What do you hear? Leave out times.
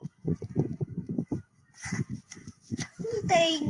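Indistinct voice over a video call.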